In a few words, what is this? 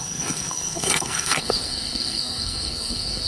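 insects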